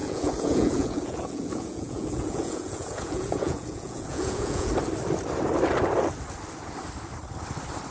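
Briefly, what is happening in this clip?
Skis running over snow with wind rushing across the microphone.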